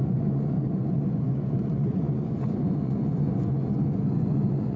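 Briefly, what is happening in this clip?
Airbus A330-300 cabin noise in flight: a steady drone of engine and airflow noise, heaviest in the low range, with a faint steady high whine.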